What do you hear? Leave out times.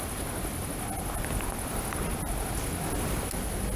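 Crickets trilling steadily, a continuous high, finely pulsing chirr.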